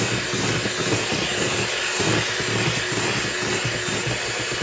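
Electric hand mixer running steadily, with a steady motor whine, its beaters whipping egg whites and sugar in a stainless steel bowl: meringue being beaten to stiff peaks.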